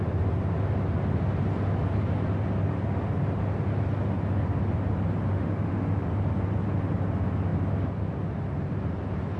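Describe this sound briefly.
Steady low drone of a jet airliner's cabin at cruise, engine and airflow noise with a deep rumble and faint steady tones.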